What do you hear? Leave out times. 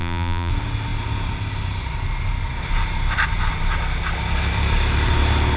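Motorcycle engine heard from the bike while it is ridden at speed, its revs rising and falling with throttle and gear changes, under a steady rush of wind on the microphone.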